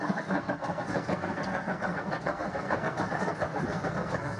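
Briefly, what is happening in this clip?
Steam locomotive working hard as it hauls a goods train, its exhaust a loud continuous chuffing.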